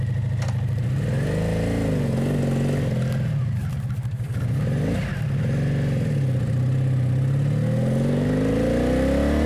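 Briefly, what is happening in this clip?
1985 Honda Magna 700's V4 engine running and revved by hand at the throttle.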